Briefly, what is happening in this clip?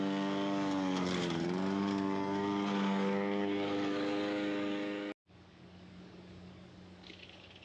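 Gas walk-behind lawn mower engine running steadily while mowing.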